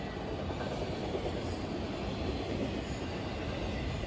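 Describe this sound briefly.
Freight cars of a Florida East Coast Railway train rolling past: a steady rumble and clatter of steel wheels on rail, with a thin high wheel squeal now and then.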